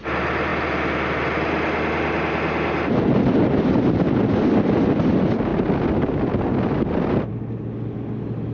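Diesel pickup truck with a camper driving at highway speed. A steady engine drone with many even tones cuts suddenly to a louder rush of wind and road noise for about four seconds, then drops back to a quieter, steady low engine hum.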